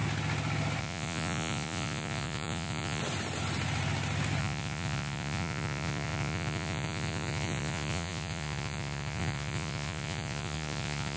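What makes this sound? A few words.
sawmill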